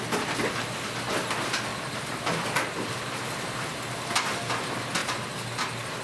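Constant low hum and room noise, broken by scattered sharp knocks and clacks about once every half second to a second, as a room full of seated football players shifts about.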